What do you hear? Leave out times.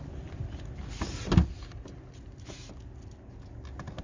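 Handling noise from fitting a car's HVAC blower motor up under the dashboard and starting its bolts by hand.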